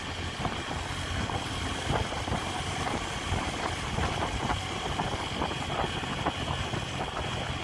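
Honda Tiger's single-cylinder four-stroke engine running steadily as the motorcycle cruises, with wind and road noise.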